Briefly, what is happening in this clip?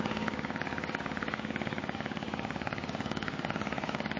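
Steady drone of a river launch's diesel engines under way.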